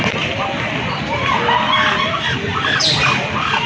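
Outdoor pond background of distant voices and bird calls, short curved calls coming most in the second half. There is a sharp click shortly after the start and another near the end.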